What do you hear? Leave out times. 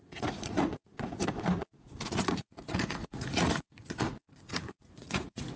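Handling sounds of packing food into a fridge: many short clicks and knocks of clear plastic bins and containers being set down and fitted into place, with a few longer stretches of food packaging rustling.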